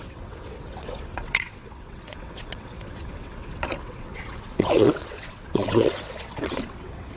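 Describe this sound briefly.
Pool water running and trickling steadily, with a faint high whine underneath.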